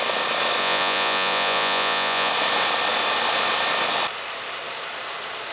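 Steady drone of engine-driven rescue equipment running at the crash scene: an even rush with several steady tones in it. It drops abruptly to a quieter drone about four seconds in.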